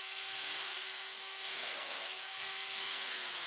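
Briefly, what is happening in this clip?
Wire wheel on a handheld power tool spinning against the rusty end of an old vise screw, scrubbing the rust off. There is a steady motor whine that dips briefly in pitch several times, over the scratchy hiss of the wire bristles.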